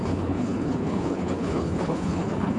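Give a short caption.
1919 Birney streetcar heard from inside the car while running along its track: a steady rolling noise of steel wheels on rail and the running gear, with a few faint clicks.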